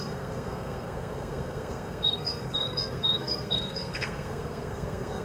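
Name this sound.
songbird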